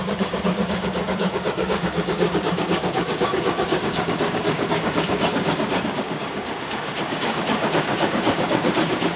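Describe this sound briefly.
Train hauled by the CT273 steam locomotive running past.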